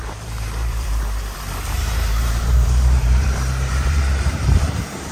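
A motor vehicle driving past, its engine hum and tyre noise building to a peak about two and a half to three and a half seconds in, then fading quickly.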